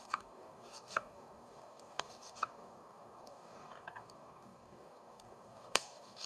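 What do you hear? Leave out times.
Knife slicing a red onion on a wooden cutting board: irregularly spaced sharp taps of the blade hitting the board, with a few crisp cutting sounds through the onion between them.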